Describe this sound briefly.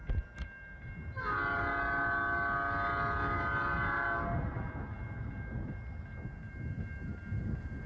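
Norfolk Southern locomotive air horn sounding the grade-crossing pattern: two long blasts, one short and a final long one, each a multi-note chord. Under it runs the steady rumble of the approaching train.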